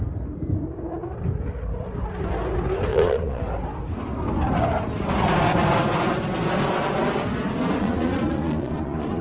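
Lockheed Martin F-35A Lightning II's single Pratt & Whitney F135 turbofan in a fast low pass. The jet noise builds, with a falling whine about three seconds in, and is loudest as the jet goes by around five and a half seconds in, its tone sweeping and phasing before it eases off toward the end.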